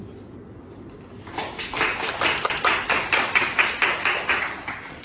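A roomful of students applauding with hand claps. The clapping starts about a second in, is quick and dense, and dies away near the end.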